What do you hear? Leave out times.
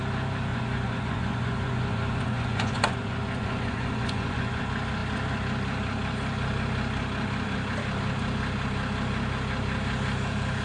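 The motor of a car-lifting rig running steadily under load as it hoists a car by straps.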